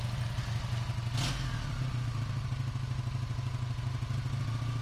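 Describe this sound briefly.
1983 Honda Magna V65's 1100 cc V4 engine idling on new carburetor boots.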